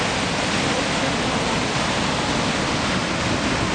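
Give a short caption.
Large waterfall rushing steadily, with wind buffeting the microphone.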